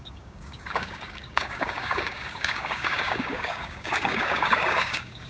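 A hooked largemouth bass splashing and thrashing at the water's surface as it is reeled in, in repeated surges that grow heaviest near the end.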